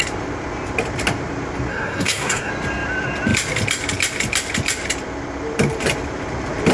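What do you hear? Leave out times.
Staple gun firing staples to fix grey felt padding to a sofa frame.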